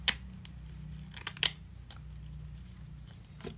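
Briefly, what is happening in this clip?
Hands handling small bulbs and a plastic mesh bulb bag on a paper-lined tray: soft rustling and tearing of the mesh, with scattered sharp clicks.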